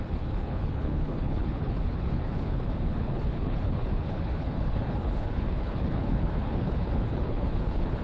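Heavy wind blast on a helmet-mounted phone microphone on a motorcycle at speed: a steady, loud rush that covers most of the engine.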